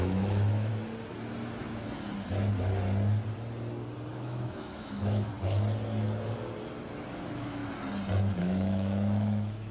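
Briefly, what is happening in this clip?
Straight-piped diesel truck engines revving and pulling away. The engine note climbs, breaks off and drops again over and over as the driver shifts up through the gears.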